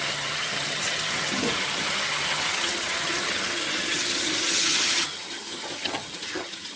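Theeyal curry simmering and sizzling in a clay pot with a steady hiss; about four seconds in, liquid is poured into the pot for a second or so, then a wooden spoon stirs the thick coconut-paste gravy with a few soft scrapes.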